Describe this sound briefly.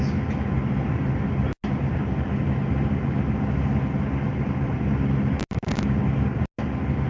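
Intercity coach's diesel engine running with a steady low drone, heard from inside the passenger cabin.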